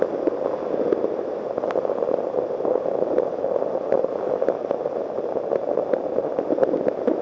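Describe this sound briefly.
Steady rush of wind and road noise on a motorcycle-mounted camera's microphone while riding at road speed, with faint scattered ticks through it.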